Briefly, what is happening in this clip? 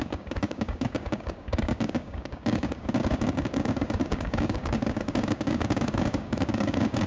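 Starmine fireworks barrage: rapid, irregular bangs and crackling from shells and fountains, thickening into dense continuous crackle in several stretches.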